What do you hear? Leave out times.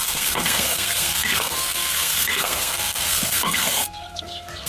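Chicken pieces sizzling in hot oil in a large iron wok, stirred with a metal spatula that scrapes and clicks against the pan again and again.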